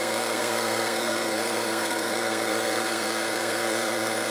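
Small two-stroke nitro RC engine, an HPI Nitro Star G3.0 .18, idling steadily in the truck with an even, unchanging buzz and no revving.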